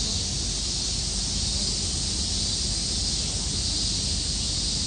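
Steady, even high hiss of outdoor background noise with a low rumble underneath; no distinct sound from the bear or the ball stands out.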